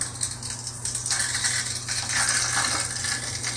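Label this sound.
water pipe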